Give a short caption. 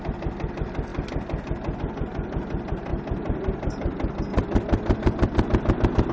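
Deutz F1M414 tractor's single-cylinder diesel engine running under way, each firing stroke heard as a separate thump.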